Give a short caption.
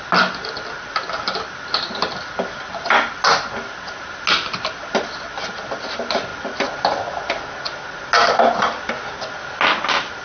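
The plastic wheel cover of a Chevrolet Lumina being fitted by hand, its plastic retaining lug caps clicking and knocking as each is put on and tightened: scattered sharp clicks, some in quick clusters. A faint steady high tone runs underneath.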